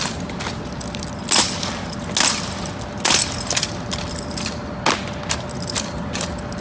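Drill rifles being handled in a rifle drill routine: sharp slaps and clacks of hands striking the rifles, four loud ones at uneven intervals with a few lighter ones between.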